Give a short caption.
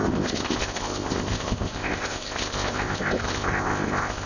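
Mountain bike riding fast down a dirt and gravel trail, heard from the rider's chest: tyres crunching over loose ground with the bike rattling and clattering over bumps.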